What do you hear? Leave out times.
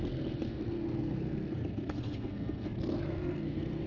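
Dirt bike engine heard close up from the rider's seat, running continuously along a rough trail and shifting in pitch with the throttle, with scattered clatters and knocks from the bike and rocks.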